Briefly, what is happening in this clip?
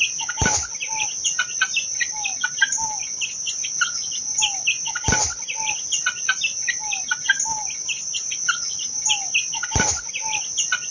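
Free-range chickens and chicks peeping and calling softly while feeding, over a steady high insect drone.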